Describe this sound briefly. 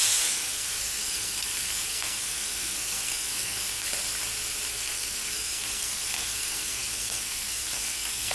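Two sirloin steaks sizzling steadily as they sear in a very hot ribbed griddle pan.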